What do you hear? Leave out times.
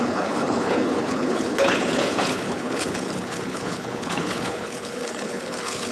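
Clear plastic bags rustling and crinkling as raw beef steaks are packed into them by hand.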